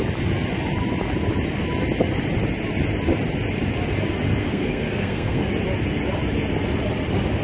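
Wind buffeting the microphone: a steady, gusting rumble heaviest in the low end.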